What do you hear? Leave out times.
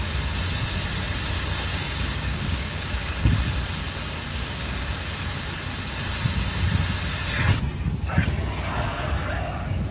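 Car-wash vacuum running steadily through its hose, a loud airy hiss of suction.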